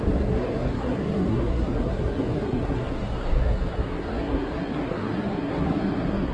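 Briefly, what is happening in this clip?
Strong wind buffeting the microphone: a loud, steady rushing noise that flutters in the low end.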